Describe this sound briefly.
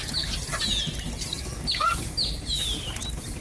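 Chickens calling: many short, high, falling chirps throughout.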